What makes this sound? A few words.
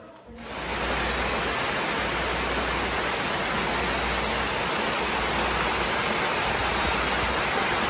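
rooster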